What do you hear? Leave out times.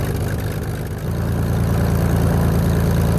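Corvair air-cooled flat-six aircraft engine running on its first start, turning the propeller.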